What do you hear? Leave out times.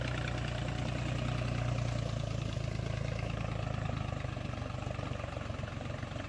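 Deutz-Fahr Agrolux 50 tractor's diesel engine working under load as the 4wd tractor pushes through deep mud. It runs steadily.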